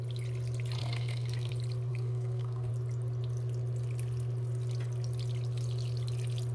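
Beef broth poured from a can into a slow cooker over chunks of meat: a steady splashing trickle of liquid, over a constant low hum.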